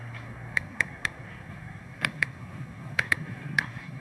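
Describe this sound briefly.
Smartphone on-screen keyboard key clicks: about a dozen short, crisp ticks in quick runs of two to five, one per key tapped, over a low steady hum.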